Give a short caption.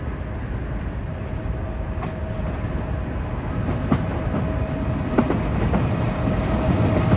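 Afrosiyob high-speed train, a Spanish-built Talgo electric trainset, running slowly past below along the station tracks.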